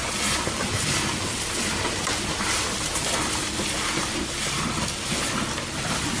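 Jersey cows pulling grass hay from a wooden feeder and chewing it: a steady rustling and crunching of dry hay, with one sharp click about two seconds in.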